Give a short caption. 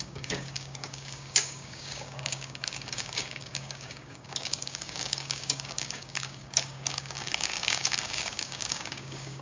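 Plastic model kit packaging crinkling and rustling as the parts are handled, with scattered light clicks and taps, over a faint steady hum.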